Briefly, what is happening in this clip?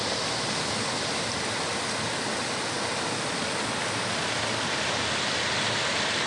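Steady rush of flowing river water, an even hiss with no breaks.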